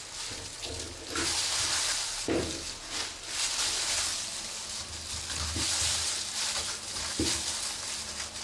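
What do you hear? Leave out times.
Knife cutting and scraping meat away from the bone of a front pork hock on a stainless steel table, a wet scraping noise broken by a few sharp clicks of the blade.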